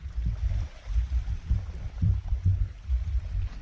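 Wind buffeting the microphone: an irregular low rumble that rises and falls in gusts.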